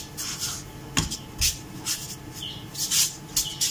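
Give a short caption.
Palms rolling a strip of dough back and forth on a bamboo cutting board: soft, irregular rubbing swishes with small squeaks.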